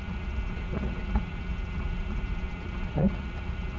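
Steady electrical mains hum in a webcam recording, with a brief low sound about three seconds in.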